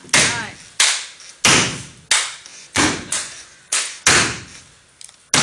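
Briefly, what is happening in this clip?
Step team stomping in unison on a hard floor.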